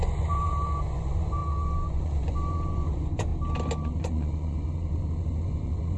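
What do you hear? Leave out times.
Excavator diesel engine running steadily, with intermittent reversing alarm beeps from jobsite machinery.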